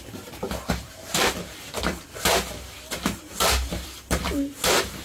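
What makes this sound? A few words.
knocking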